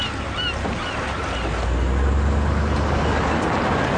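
Waterfront ambience with a few short high cries, giving way to a car's low engine rumble that swells about two seconds in as the car drives up.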